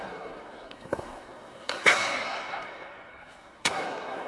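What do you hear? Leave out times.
Skateboard wheels rolling on a smooth concrete floor, broken by sharp clacks of the board's tail and trucks hitting the ground.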